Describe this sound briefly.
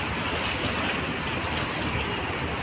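Sea water washing against a rocky shore in a steady wash, with wind buffeting the microphone.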